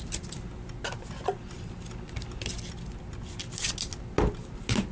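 Trading cards and rigid plastic top loaders being handled: soft rustling with scattered small plastic clicks, then two sharp plastic clacks about half a second apart near the end.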